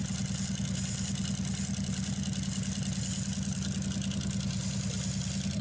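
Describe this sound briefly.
Big-block V8 of a Hossfly barstool idling steadily through short open exhaust stacks.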